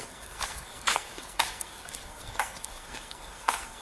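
Footsteps on a paved street, a few sharp steps about half a second apart, then two more spaced further apart.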